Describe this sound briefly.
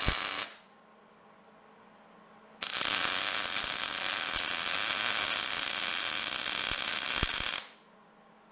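MIG welder arc sizzling as beads are laid on a steel axle truss.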